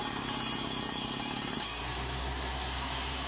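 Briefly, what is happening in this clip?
Truck-mounted down-the-hole water well drilling rig at work: the air hammer pounding rock while compressed air from the ELGi 1100 cfm compressor blasts cuttings and dust out of the borehole, over the steady running of the rig's engines.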